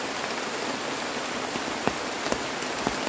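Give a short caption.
Steady rain falling, an even hiss with many scattered louder drops ticking close by.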